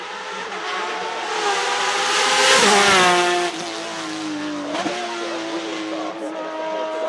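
Porsche 911 RSR (991.2) race car's 4.0-litre flat-six approaching and passing close by, loudest about two and a half seconds in, its pitch falling as it goes past and pulls away. There is a short break in the engine note about four and a half seconds in, then it runs on at a steadier pitch.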